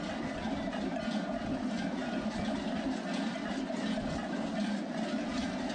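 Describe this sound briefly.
Many large goat bells of Skyros Geroi costumes clanging together in a dense, unbroken din, kept going by the wearers' movements.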